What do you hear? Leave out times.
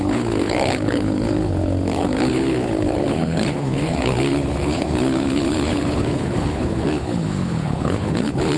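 Sport ATV's engine revving up and down over and over as the rider throttles through the turns and straights of a dirt motocross track, heard from a helmet-mounted camera, with a few sharp knocks over bumps.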